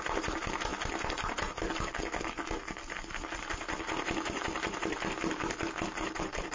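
Proraso boar-bristle shaving brush whisking Cella shaving soap in a lathering bowl: a fast, even run of wet swishing strokes, several a second, as the lather builds.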